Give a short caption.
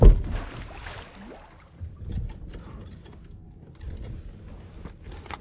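Knocks, clicks and rattles of gear on a plastic fishing kayak as an angler brings a fish aboard and sits down.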